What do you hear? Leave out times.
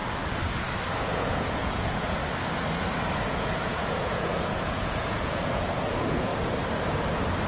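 Waterfall and rapids: white water pouring over rock ledges, a steady, loud rush of water.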